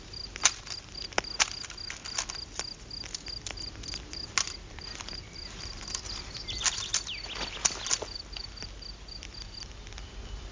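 Outdoor nature ambience: a high, even chirp like an insect's, repeating about three times a second, with scattered sharp clicks and snaps; the chirping stops near the end.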